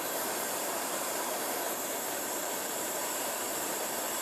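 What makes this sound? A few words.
frying pan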